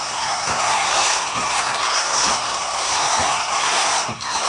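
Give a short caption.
Small brushed electric motor and gear drive of a converted toy RC car whirring as it drives across a hard floor, with fine clicking. The whirr swells and eases as the car speeds up and slows, and it stops briefly several times.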